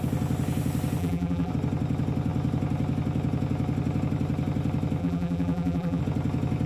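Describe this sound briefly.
An engine idling steadily at an even pitch and level throughout.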